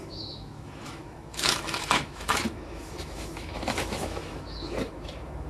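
Rattling, rustling and light knocks as cups and tools are picked up and moved about on a plastic-sheeted work table, busiest for about a second near the start and then a few scattered clicks.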